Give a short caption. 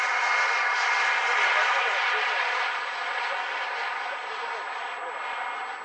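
Radio-controlled model jet's small turbine engine whining as the plane flies by high overhead.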